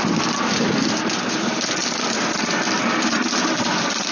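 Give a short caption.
Aerosol can of leather colour renew spray hissing as it is sprayed onto a leather couch, with a fine crackle running through the hiss.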